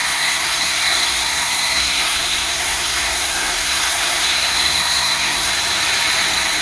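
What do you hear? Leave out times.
Overhead-arm stone polishing machine running, its spinning pad grinding wet along the top edge of a Takine granite coping slab: a steady grinding hiss with a thin high whine.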